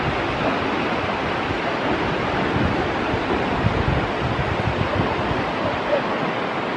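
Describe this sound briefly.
Steady rushing noise outdoors, with a low rumble that swells and fades.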